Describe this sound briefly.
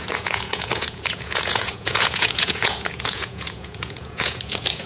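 A 2009 Donruss Elite football card pack wrapper crinkling and rustling in the hands as the pack is torn open.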